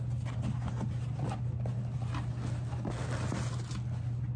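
Cardboard package being handled and opened: scattered knocks and taps, with a short rustle about three seconds in, over a steady low hum.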